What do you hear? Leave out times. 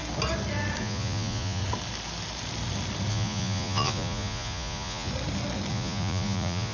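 Bánh khọt (small rice-flour cakes) sizzling steadily in hot oil.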